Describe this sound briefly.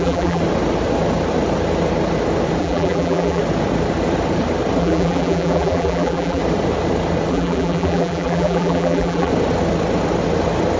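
Steady, loud drone of a small aircraft's engine and propeller, heard from inside the aircraft in flight.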